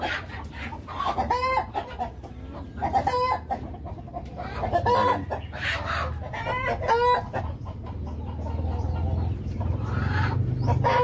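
Chickens clucking and squawking, with a short call every second or two.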